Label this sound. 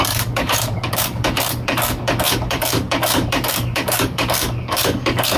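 ratchet wrench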